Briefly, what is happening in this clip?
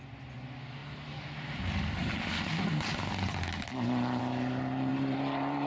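Rally cars driven hard through tarmac corners: engines revving and climbing in pitch under full throttle, with gear changes.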